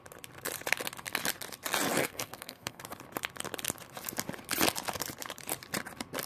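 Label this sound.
foil wrapper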